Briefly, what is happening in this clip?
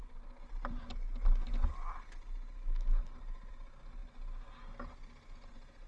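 KTM dirt bike riding over a rough dirt forest trail: a muffled low rumble.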